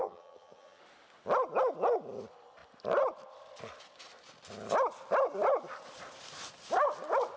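Hunting laika barking up at a marten treed in a birch, in quick bursts of three or four barks with short pauses between.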